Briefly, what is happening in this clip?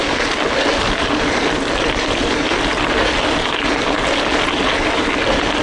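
Gravel bike tyres rolling over a gravel track: a steady rumble and crunch, with many small clicks and knocks.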